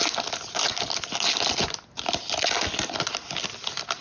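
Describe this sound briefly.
A Pokémon TCG Ancient Origins booster pack's foil wrapper being torn open and crinkled by hand, crackling in uneven bursts.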